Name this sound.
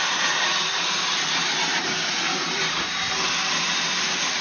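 cordless drill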